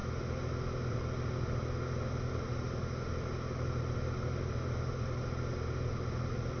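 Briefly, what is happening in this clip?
Light aircraft's engine and propeller running steadily, heard inside the cockpit: a constant low hum with several steady tones above it.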